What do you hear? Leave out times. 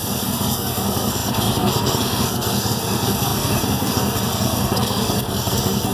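5.9 L 24-valve Cummins inline-six diesel running steadily at idle, heard close up in the open engine bay.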